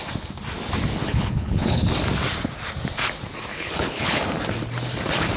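Footsteps on snow-covered lake ice, an uneven series of steps.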